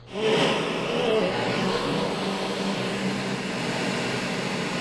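FM radio receiver giving out a loud, steady static hiss with a faint hum, the sign of interference on the toy FM microphone's weak transmission. The hiss comes in about a third of a second in.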